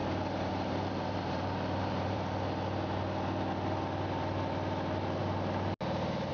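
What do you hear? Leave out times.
A steady mechanical hum of several held tones, like a motor or engine running evenly.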